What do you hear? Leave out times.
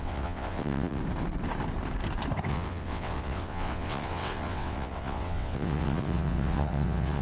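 Fireworks display: aerial shells and low-level mines firing in a near-continuous barrage of booms and crackling.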